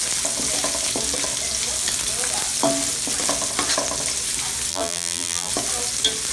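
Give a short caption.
Minced garlic and sliced red onion sizzling in hot oil in a metal wok, stirred steadily with a wooden spatula that scrapes and taps against the pan.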